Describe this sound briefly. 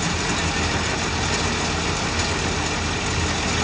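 Eicher combine harvester running steadily as it cuts a standing grain crop: a deep engine hum under the clatter of the cutting and threshing machinery. It grows slowly louder as the machine comes closer.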